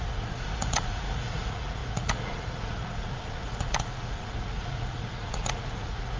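Computer mouse clicking, four quick pairs of clicks about a second and a half apart, over a faint low hum.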